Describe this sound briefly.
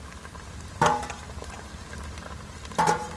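Dried red chillies, crushed ginger and garlic, and onions sizzling in hot oil in a clay pot while a steel spoon stirs and scrapes. The spoon knocks against the steel plate and the pot rim, each knock ringing briefly.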